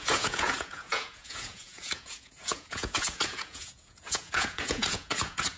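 A Tarot Illuminati deck shuffled by hand: a fast, irregular run of card slaps and riffles.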